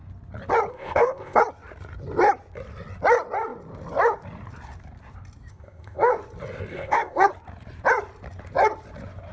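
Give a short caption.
Dogs play-fighting and barking.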